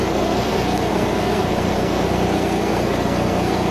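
Engine of a 1988 International converted school bus idling steadily, heard from inside the driver's cab.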